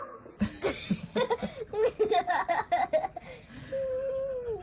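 Laughter in short quick bursts for about the first three seconds, then one long held call near the end that falls away.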